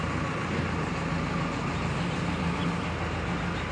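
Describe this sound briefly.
Tractor engine running steadily at an even speed while farm implements are moved into the garage.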